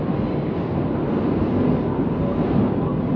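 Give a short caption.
R142A subway train approaching the station through the tunnel.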